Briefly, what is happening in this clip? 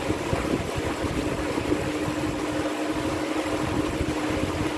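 Steady rushing background noise with a faint, even hum underneath.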